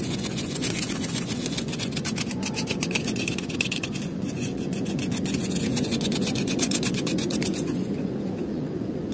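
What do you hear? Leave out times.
A wooden stick brush with a fibrous tip scrubbing a printed circuit board. The faint, continuous, fast scratchy rubbing of the fibres goes on without a break.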